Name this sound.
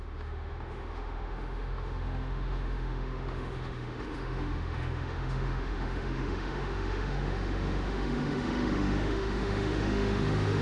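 vehicle engine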